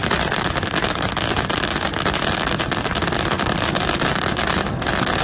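Handheld sword-shaped firework fountain burning: a steady hiss thick with fine crackling as it sprays sparks.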